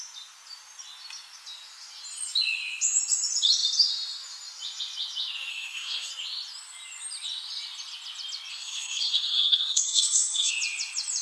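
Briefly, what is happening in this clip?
Several songbirds singing and chirping at once.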